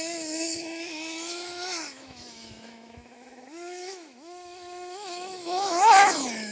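A 1/8-scale nitro RC buggy's single-cylinder two-stroke glow engine runs at high revs as the buggy drives around. The pitch drops and rises with the throttle, and the engine is loudest as the buggy comes close, about five and a half seconds in.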